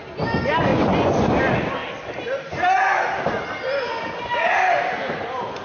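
Shouted, unintelligible voices echoing in a large hall, in three loud outbursts about two seconds apart, over thuds from the wrestling ring.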